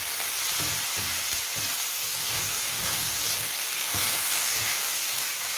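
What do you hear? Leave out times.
Wooden spatula scraping and knocking in a hot wok as shallots, dried mushrooms and shredded carrot are stir-fried.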